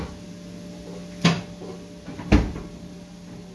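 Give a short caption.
Refrigerator door and contents being handled.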